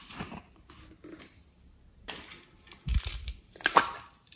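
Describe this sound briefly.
Hands handling small plastic containers and sprinkling glitter and beads onto a tray of clay and slime: irregular plastic clicks, taps, rattles and rustles.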